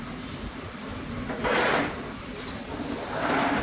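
Restaurant dining-room ambience: a steady low hum, with two short swelling rushes of noise, one about one and a half seconds in and one about three and a half seconds in.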